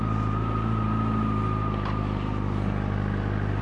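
Honda CBR sport bike's engine running at steady, even revs, heard from the rider's helmet microphone, with a thin high whine over the first half.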